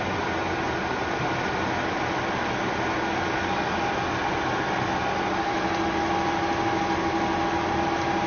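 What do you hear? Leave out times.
HMT L22TP turret lathe drilling: the spindle turns the chucked workpiece while a twist drill in the turret feeds in under a flood of splashing coolant.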